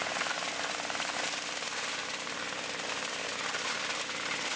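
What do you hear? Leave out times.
Tractor-mounted sugarcane harvester at work: the diesel tractor engine running under load while the cutting attachment clatters rapidly through the cane, a dense, continuous mechanical rattle.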